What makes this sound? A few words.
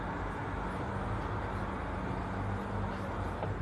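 traffic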